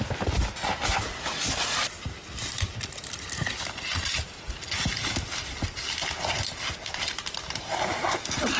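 Irregular wooden knocks and thuds of cut firewood rounds being picked up, carried and set down, with footsteps in snow.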